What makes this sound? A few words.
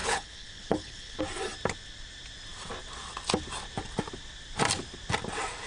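cleaver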